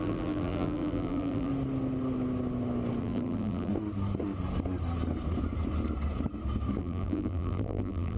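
Midget race car's engine, heard from on board, falling steadily in pitch for about four seconds as the car slows off the throttle. It then drops to a low, uneven rumble at slow speed, with scattered pops and rattles.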